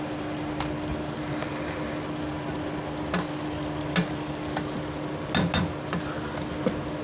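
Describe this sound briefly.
Utensils clinking and knocking against a cooking pot of beans, potatoes and brinjal: a dozen or so sharp clicks and clanks.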